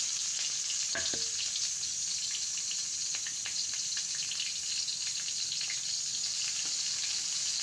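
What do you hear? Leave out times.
Sliced onions, green chillies and cumin frying in hot oil in an iron kadai.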